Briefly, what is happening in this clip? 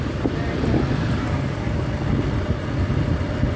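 Steady wind and road noise from a moving motorcycle in city traffic, with short vehicle horn toots.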